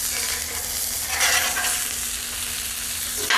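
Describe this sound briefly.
Catfish fillet sizzling on a very hot steel Blackstone griddle, a steady frying hiss with a few soft scrapes.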